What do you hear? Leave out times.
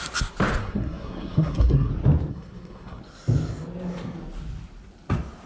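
Footsteps and handling noise of people moving through an empty building.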